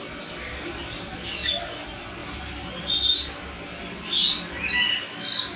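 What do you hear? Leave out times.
Birds chirping: a few scattered short chirps.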